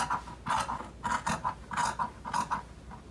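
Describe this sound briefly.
Fabric shears cutting through plaid wool.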